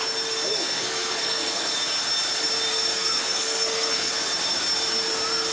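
A small motor running steadily: an even whir with a constant high whine over it.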